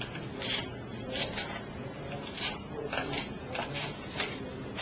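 A pen scratching short marking strokes on a pink foam block, in a string of brief scratches about every half second.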